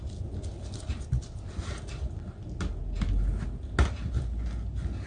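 Bamboo sushi mat being pressed and rolled around a maki roll on a wooden cutting board: quiet handling with a few soft clicks and knocks, the sharpest about three and a half seconds in.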